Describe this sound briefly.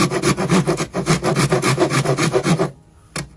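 Bastard file rasping in quick back-and-forth strokes against the edge of an RV's battery compartment opening, filing away material to give clearance for the battery posts.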